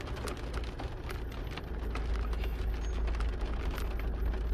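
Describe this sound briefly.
Heavy rain drumming on a car's windshield and roof, with scattered sharp drop hits, over the steady low rumble of the car driving slowly, heard from inside the cabin.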